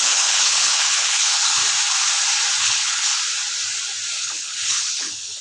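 Tomato purée sizzling loudly in a hot kadai of fried onion masala, just after being poured in; the hiss slowly dies down as it is stirred with a wooden spatula, with a few light spatula scrapes about four and a half seconds in.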